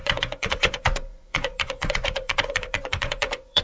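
Typing on a keyboard: a rapid, irregular run of key clicks with a short pause about half a second in, stopping just before the end.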